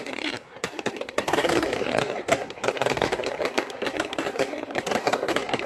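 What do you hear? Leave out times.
Category 2 consumer compound firework (linked cake batteries) firing a rapid, almost continuous volley of shots as tails launch and stars burst and crackle overhead.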